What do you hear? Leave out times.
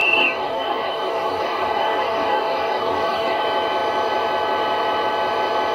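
Model-railway DCC sound decoder playing a Class 59 diesel's EMD two-stroke engine at idle through the locomotive's small speaker.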